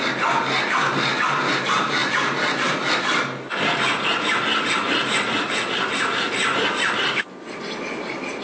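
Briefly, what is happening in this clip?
Jewellery bench work on cast 9k gold parts, in several short cuts. First a run of rapid, even back-and-forth hand-tool strokes on the metal.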